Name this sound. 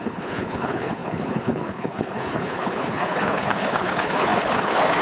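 vehicle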